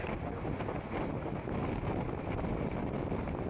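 Wind buffeting the camera's microphone, a steady rough rush heaviest in the low end.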